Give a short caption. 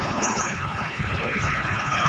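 Intercity bus and a motorcycle approaching on the road, their engine and tyre noise growing steadily louder.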